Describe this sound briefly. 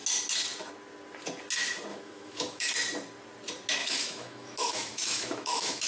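Ratchet wrench clicking in repeated strokes as the bolts of a torque plate are tightened down before cylinder honing.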